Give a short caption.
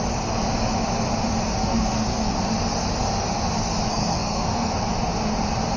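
Steady, unbroken rush of air in a paint spray booth: the booth's air flow and a spray gun's compressed-air hiss.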